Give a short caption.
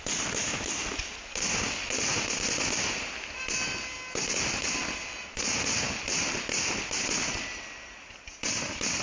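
Kerala temple fireworks (vedikkettu).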